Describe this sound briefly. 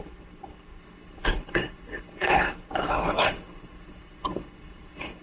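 Metal drinking straws clinking and tapping against a glass tumbler while stirring a thick smoothie: about ten sharp clinks, irregularly spaced.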